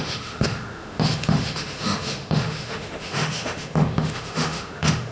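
Chalk writing on a blackboard: scratchy strokes broken by several sharp taps as the chalk strikes the board.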